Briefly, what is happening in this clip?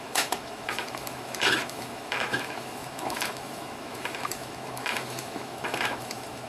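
Irregular small metallic clicks and taps from needle-nose vice grips and a screwdriver working a nut onto a bolt on an RC crawler's suspension link.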